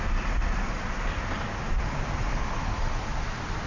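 Steady background noise: a low rumble under a faint hiss, with brief low bumps about half a second and two seconds in.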